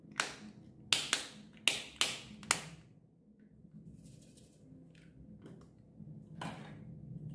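Sharp clicks and taps on a hard plastic makeup palette case as it is handled, six quick ones in the first three seconds. A few fainter taps and a softer rustle follow later on.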